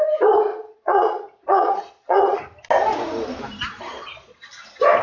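Rottweiler barking: a quick run of about five short barks roughly half a second apart, then a longer, rougher stretch and one more bark near the end.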